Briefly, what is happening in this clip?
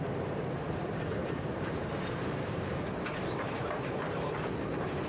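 Tram running along the track, heard from inside the driver's cab: a steady rumble of wheels on rails.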